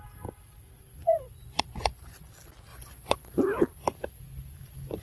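Young macaques eating fruit: scattered sharp clicks and crunches of biting, the loudest a short crunchy burst a little past halfway. A brief falling squeak comes about a second in.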